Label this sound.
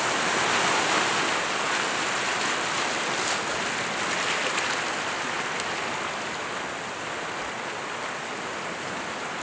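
ocean waves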